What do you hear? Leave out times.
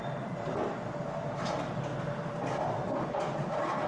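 A metal spoon clinking and scraping against a bowl of olive tapenade as the spread is scooped out. There are a few sharp clinks, and the loudest.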